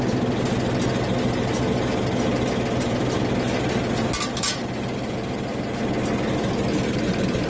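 Ford 4000 tractor's three-cylinder engine idling steadily, with a short metallic clink about four seconds in.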